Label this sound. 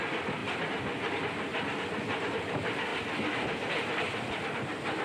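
steam whistle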